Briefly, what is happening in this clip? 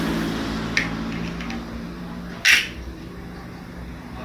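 Large plastic toy building blocks clicking and clacking together as they are handled and pressed together, in scattered sharp clicks at irregular intervals.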